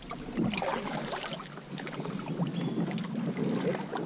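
A kayak being paddled in shallow, weedy water: the paddle dips and splashes, with scattered drips and small knocks.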